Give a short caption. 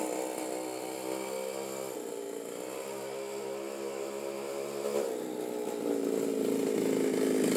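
Homemade mini bike's small two-stroke engine running, its pitch rising and falling with the throttle. It fades as the bike rides away.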